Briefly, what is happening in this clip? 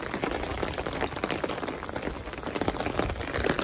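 Rain falling on a beach umbrella held overhead: a steady, crackly hiss, with a few low rumbles now and then.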